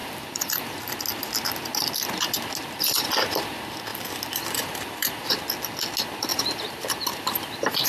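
Small scissors snipping through a magazine page, cutting out a picture: faint, irregular snips, a few louder ones about two and a half seconds in.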